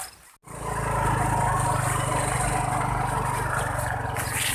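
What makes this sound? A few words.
scooter engine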